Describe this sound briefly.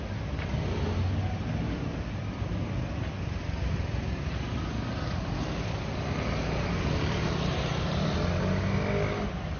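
Street traffic of motor scooters and cars passing close by, their engines running.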